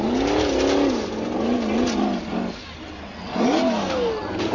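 Formula Offroad hill-climb buggy's engine revving hard, its pitch swinging up and down in repeated swells as the throttle is worked, with a dip about three seconds in and a sharp rise near the end.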